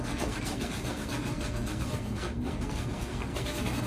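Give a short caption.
Shaving brush full of shave soap lather being swirled and rubbed over the face and neck to build the lather: a faint, steady bristly rubbing.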